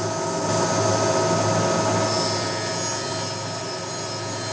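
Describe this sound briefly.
Powermatic table saw running steadily, its blade cutting a board held upright in several passes, each cut a burst of hissing saw noise over the motor's steady hum.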